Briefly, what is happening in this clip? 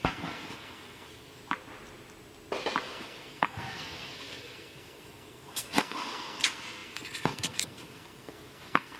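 Tennis ball bounced on the court before serves and struck with a racket.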